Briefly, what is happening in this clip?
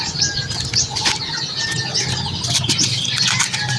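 Soft rustling and small clicks of plastic and fishing line being handled on a plastic-wrapped bottle float, with birds calling faintly in the background.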